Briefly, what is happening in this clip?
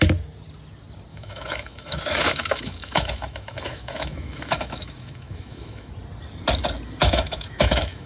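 Sharp knocks and clattering of cracked plastic as a smashed Lenoxx CDR-190 CD player radio boombox is handled, turned over and set down on concrete, a dozen or more separate knocks, several of them loud.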